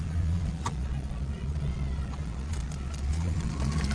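Steady low engine and road rumble heard from inside a vehicle's cabin while it drives slowly through town traffic, with a single sharp click about a second in.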